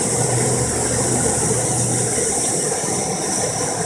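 Bernzomatic propane hand torch burning with a steady hiss, its flame held on an aluminium pipe to heat the joint so an Alumaloy repair rod melts onto it.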